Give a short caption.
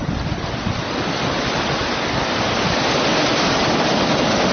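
Small waves breaking and washing up onto a sandy beach.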